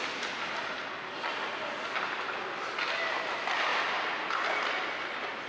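Ice hockey play in a rink: a steady scraping hiss of skates on the ice, with a few sharp clacks of sticks and puck.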